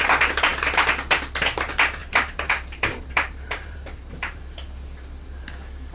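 Small club audience applauding, the clapping thinning to a few scattered claps and dying away around four and a half seconds in.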